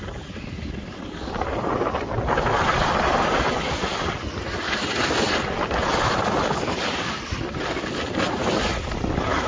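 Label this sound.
wind and skis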